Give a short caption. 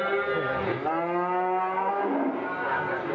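Cattle mooing: three long, drawn-out calls one after another.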